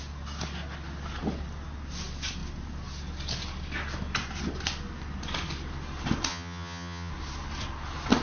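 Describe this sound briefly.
Pages of a wallpaper sample book, with sheets of real wallpaper, being turned by hand.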